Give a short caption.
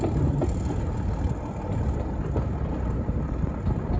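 Steady running rumble of a railway train on the move behind a Class 31 diesel locomotive, wheels and coach rattling on the track with small irregular knocks throughout.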